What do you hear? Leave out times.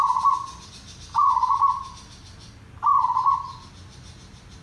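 Zebra dove cooing.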